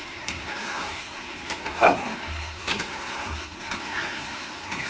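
Metal spatula stirring chicken curry in a black iron kadhai, scraping and clinking against the pan a few times, the loudest knock about two seconds in, over a steady low hum.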